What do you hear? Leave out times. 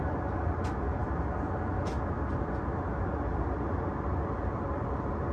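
Steady cabin noise of a Boeing 777-300ER in cruise: a deep, even rush of airflow and engines.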